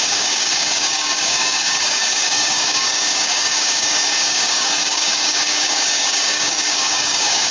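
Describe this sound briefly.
CNC router spindle running while its bit cuts a white cylinder turning on the machine's rotary axis: a steady, even cutting hiss with a constant whine throughout.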